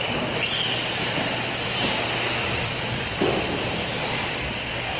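Radio-controlled short course trucks racing on a dirt track: a steady whir of small motors and tyres on dirt, heard through the echo of a large hall.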